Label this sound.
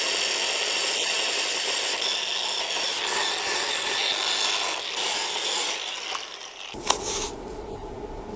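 power drill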